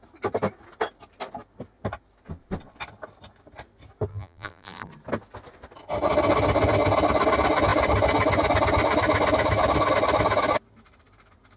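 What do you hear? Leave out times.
Sharp clicks and taps of a screwdriver and small steel parts while an old geared hand crank drill is reassembled, coming in scattered clusters with a quiet stretch between.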